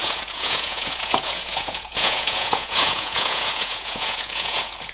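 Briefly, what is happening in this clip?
Tissue paper rustling and crinkling as it is folded and wrapped around a mug by hand, in continuous handling with a couple of short pauses.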